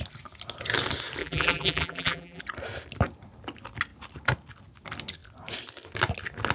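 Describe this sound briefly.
Close-miked eating of spicy marinated raw crab: a person biting into pieces of crab in shell and chewing.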